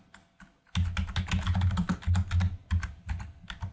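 Typing on a computer keyboard: after a brief pause, a quick, steady run of keystrokes starts about a second in.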